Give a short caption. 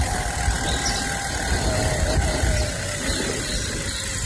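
Bicycle rolling along with its freewheel ratchet ticking faintly over a low road rumble.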